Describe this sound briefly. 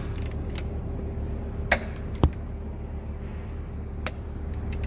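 Socket ratchet on a long extension working a bolt under a car: scattered metal clicks and clinks, a few of them louder, over a steady low hum.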